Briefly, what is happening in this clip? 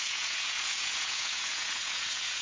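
Fajita fillings sizzling in a hot pan over a campfire.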